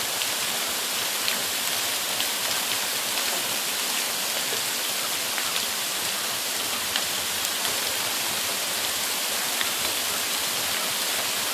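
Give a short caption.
Sleet and rain falling on the ground: a steady hiss with many scattered small ticks of ice pellets striking.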